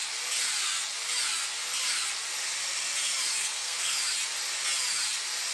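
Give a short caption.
Electric angle grinder with an abrasive disc grinding down a wooden spoon blank, the motor's whine dipping and recovering over and over as the disc is pressed against the wood and eased off.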